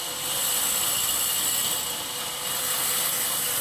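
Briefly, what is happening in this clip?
Sawmill saw running and cutting through wattle logs.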